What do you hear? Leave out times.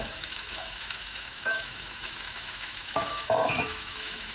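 Onion and olive oil sizzling in a frying pan as sliced leeks are tipped in and stirred, with a steady hiss and a series of knocks and scrapes of the bowl and a wooden spatula against the pan.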